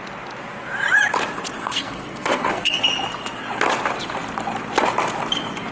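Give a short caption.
A tennis rally on a hard court.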